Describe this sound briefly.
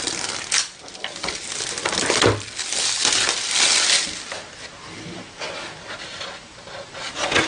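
Plastic shrink-wrap being cut and torn off a cardboard box, crinkling and rustling in irregular stretches, with scattered sharp taps and clicks from handling the box and its contents.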